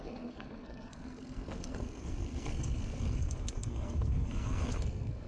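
Mountain bike rolling fast along a dirt woodland trail: tyre rumble and wind buffeting the action camera's microphone, getting louder as the bike gathers speed, with scattered clicks and rattles from the bike.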